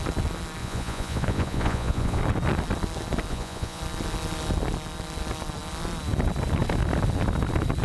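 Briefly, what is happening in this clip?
Electric motors and propellers of an F450-type quadcopter running as it hovers low and climbs slowly, recorded by its onboard camera, so heavy wind and prop-wash noise buffet the microphone.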